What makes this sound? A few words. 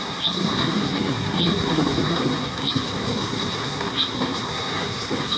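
bird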